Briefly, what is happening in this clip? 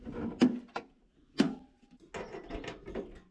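Clicks, clatters and knocks of camp cooking gear being handled.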